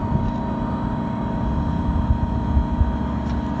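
Steady hum of a running LG VRF outdoor unit, its condenser fans and inverter compressor, with a few faint steady tones above a low rumble.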